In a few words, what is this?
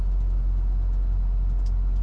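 truck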